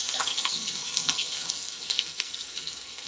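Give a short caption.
Sliced green chillies and whole spices sizzling in hot oil in a nonstick wok, stirred with a wooden spatula that scrapes and taps the pan.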